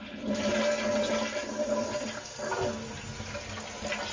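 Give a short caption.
Kohler toilet flushing.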